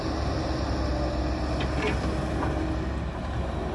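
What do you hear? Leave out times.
Hydraulic excavator's diesel engine running steadily under working load, its pitch rising and falling as the hydraulics are worked, with a few sharp knocks.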